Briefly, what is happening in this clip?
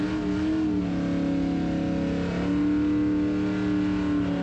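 A car doing a burnout: its engine is revved hard and held high, the pitch wavering up and down as the throttle is worked, over the hiss of rear tyres spinning on the pad.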